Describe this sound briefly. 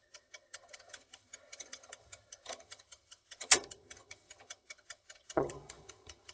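Clockwork of a locomotive's registering speedometer ticking rapidly and evenly.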